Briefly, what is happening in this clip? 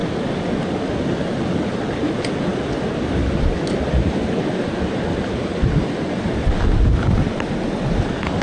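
Shallow creek rushing steadily over rocks and riffles.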